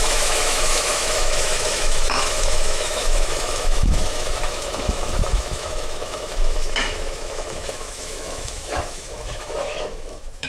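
Tomato purée sizzling in hot oil and garlic paste in a pot, the sizzle gradually dying down, with a couple of sharp knocks. Near the end a wooden spatula stirs the purée.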